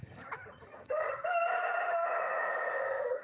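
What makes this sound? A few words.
rooster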